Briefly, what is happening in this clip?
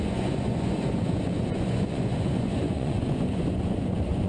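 Vintage racing car's engine running hard at speed, with heavy wind roar over the open cockpit.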